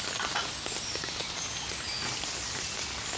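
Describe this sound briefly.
Food sizzling and crackling in an oiled frying pan, a steady dense crackle of fine pops.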